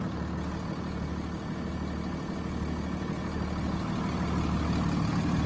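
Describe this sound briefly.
Freightliner M2 106's diesel engine idling steadily, heard up close at the open engine bay, with a low pulsing throb.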